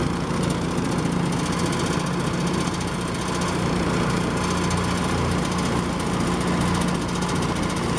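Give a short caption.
Engine-driven power rice thresher running steadily while rice stalks are fed into its spinning threshing drum: a continuous engine drone with a steady rush of noise over it.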